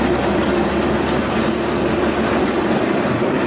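A ride-on miniature train, a small live-steam locomotive pulling loaded riding cars, rolling past on its track, with a steady sound of wheels running on the rails.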